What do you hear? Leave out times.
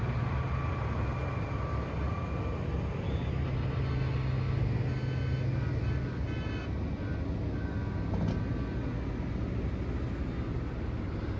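Convoy of semi trucks passing with diesel engines running and truck horns blasting again and again.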